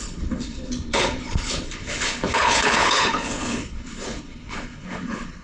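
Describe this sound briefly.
Steel plates, bowls and pots clattering as they are handled and set down on a concrete floor: scattered knocks and clinks, with several louder clatters spread through.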